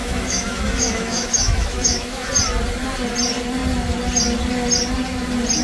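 DJI Mini 3 Pro quadcopter hovering, its propellers giving a steady buzzing hum, with wind rumbling on the microphone. Short high chirps come at irregular intervals, about ten of them.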